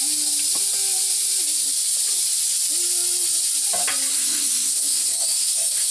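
Steady hiss from a gas cooker with a pot of beans boiling on it, with a few light clinks of pots and dishes and some short held tones in the background.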